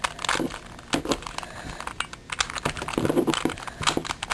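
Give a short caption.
Rubik's cube faces being turned quickly by hand: a fast, uneven run of plastic clicks and clacks. The moves are the R' D' R D corner-twisting sequence, repeated.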